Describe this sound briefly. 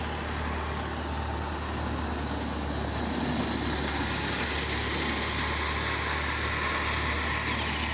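Pammi wheat thresher running at full speed while wheat bundles are fed in. It makes a loud, steady mechanical din with a constant low hum from its drive underneath.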